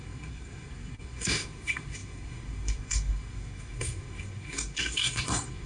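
Scattered small clicks and taps from handling liquid lipstick tubes and their applicator wands as they are opened and dabbed on a glass plate. The loudest click comes about one and a half seconds in, and a quick run of clicks comes near the end, over near silence.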